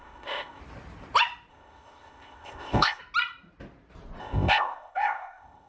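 Small white puppy barking: a series of short, high-pitched yaps, some coming in quick pairs.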